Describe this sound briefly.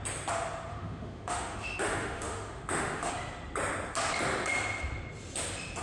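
Table tennis rally: the ball clicking off paddles and the table in a steady run of sharp hits, back and forth.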